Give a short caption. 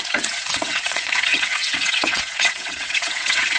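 Mustard seeds, cumin, split chana and urad dal and curry leaves sizzling and crackling in hot oil in a clay pot, stirred with a wooden spatula. The mustard seeds are spluttering.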